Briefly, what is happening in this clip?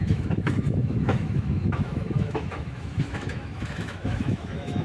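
Passenger train running, its wheels clattering over rail joints with a steady rumble, heard from the open door of a coach.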